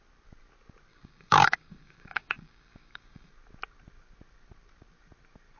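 River water heard through a camera held under the surface: muffled, with scattered clicks and ticks throughout and one loud short burst about one and a half seconds in.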